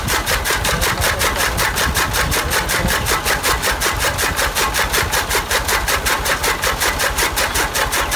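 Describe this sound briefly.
Tractor-driven chaff cutter chopping green fodder: a fast, even clatter of blade strokes from the spinning flywheel, with the tractor engine running under it.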